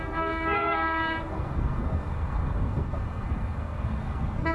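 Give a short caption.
Multi-tone chord horn of an approaching NJ Transit commuter train, sounded for a grade crossing.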